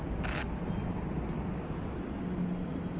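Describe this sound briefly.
Distant road traffic heard through an open window, a steady rumble and hiss.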